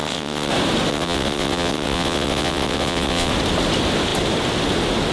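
Dense, steady rustling and crunching of brush and dry leaves underfoot while pushing through thorny undergrowth, with a few sharp snaps of twigs.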